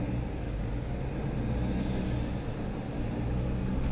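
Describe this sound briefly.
Mercedes-Benz Citaro G C2 articulated bus engine idling steadily.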